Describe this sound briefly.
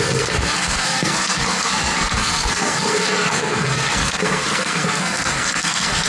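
Water running from a tap into a bathroom sink while hands splash it onto a face, with small splashes and drips.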